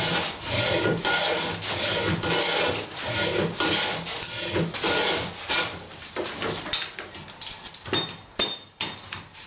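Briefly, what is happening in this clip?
Hand plane shaving along the edge of a split-firewood log held in a bench vise, in a quick run of repeated strokes.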